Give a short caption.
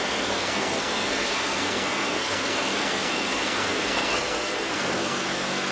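Steady, loud machine noise of an automated sawmill line running, with band saws cutting logs and chain conveyors carrying sawn boards.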